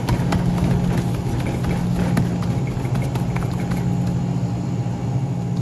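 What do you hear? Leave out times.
Gloved hands kneading and squishing wet ground-chickpea falafel mixture in a large stainless steel bowl, with small ticks and scrapes against the metal, over a steady low hum.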